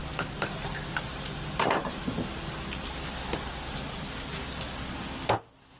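Steady hiss with scattered crackles and pops, a louder pop about one and a half seconds in and a sharp click near the end, after which the sound briefly drops out almost to silence.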